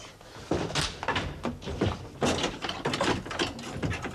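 A room being searched in a hurry: a run of irregular knocks and thuds, starting about a second in, as a mattress is heaved up and a wooden wardrobe's doors and contents are yanked about.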